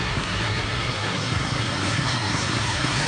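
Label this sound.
vehicle engine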